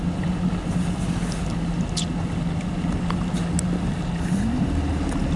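Motorboat engine running steadily under way while towing a tube, over a low rumble of wind and water; the engine's pitch rises about four and a half seconds in.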